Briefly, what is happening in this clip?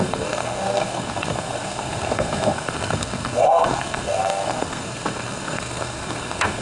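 Steady rain hiss with scattered sharp drop-like clicks.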